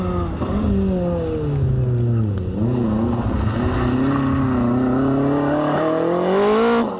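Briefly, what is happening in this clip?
Rally car engines revving hard through corners, pitch climbing and dropping with throttle lifts and gear changes, as one car after another passes. The sound changes abruptly several times as it switches from one car to the next.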